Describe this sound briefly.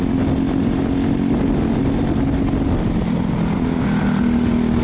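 Racing kart's engine running hard under load.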